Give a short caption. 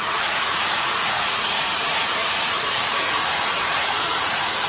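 Hair dryer running steadily: a constant rush of air with a thin, high, steady whine.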